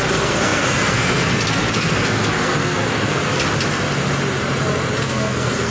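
A car driving on a wet road, heard from inside the cabin: a steady low engine and road drone under an even hiss of tyres on the wet surface. There are a few faint ticks.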